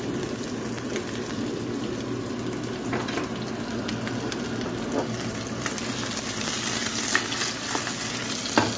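Butterflied marinated milkfish (bangus) sizzling in hot oil in a nonstick frying pan, a steady frying hiss. A few short clicks and taps break through it, the loudest near the end.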